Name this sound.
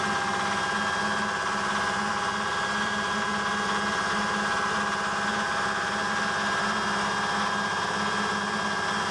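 grain mill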